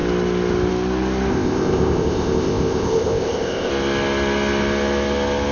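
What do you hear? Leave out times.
Motorboat engine running steadily under way.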